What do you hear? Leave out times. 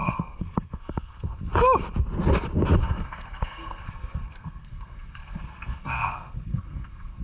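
Sea water sloshing and splashing at the surface around a swimming diver and his catch, with irregular knocks and slaps.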